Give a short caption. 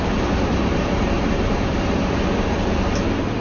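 Mack AMI 12.0-litre diesel engine of a Mack Granite dump truck running steadily, heard from the cab.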